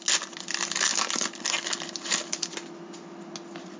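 Plastic wrapper of a hockey trading-card pack crinkling and tearing as it is ripped open by hand: a rapid run of sharp crackles that dies away about two and a half seconds in.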